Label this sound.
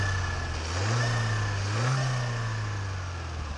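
car engine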